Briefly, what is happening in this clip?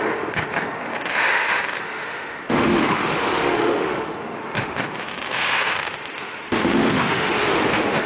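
Fireworks display.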